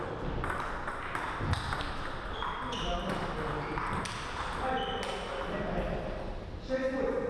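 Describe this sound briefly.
Table tennis ball clicking off paddles and the table in rallies, many sharp ticks in quick succession, with people talking in the background.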